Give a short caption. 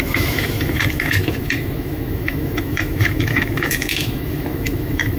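Scattered small clicks and taps of hands handling the plastic parts of a headphone earcup and a small screwdriver while the circuit board is taken out.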